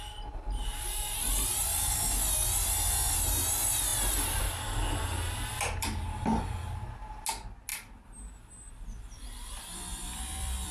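Wiper motor driving the screw of an electric bench vise, running with a high wavering whine for a few seconds. Several sharp clicks follow, the loudest about six and a half seconds in, and near the end the motor hums steadily again.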